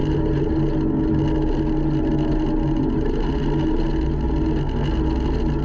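Takeuchi TL150 track loader's diesel engine running steadily, heard from the operator's seat while the machine drives with a loaded bucket.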